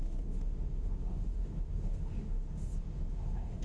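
Steady low rumble inside a car's cabin: engine and road noise.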